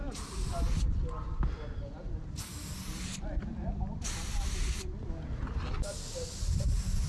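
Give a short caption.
Aerosol spray-paint can spraying in bursts.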